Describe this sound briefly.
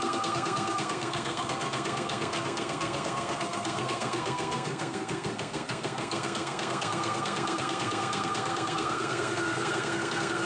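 CNY E900 computerised embroidery machine stitching a design.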